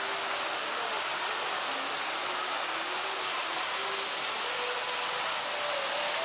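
Artificial waterfall pouring over rockwork into an aquarium pool: a steady rush of falling, splashing water.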